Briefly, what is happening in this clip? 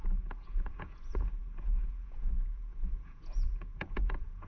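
Footsteps of a person walking on pavement.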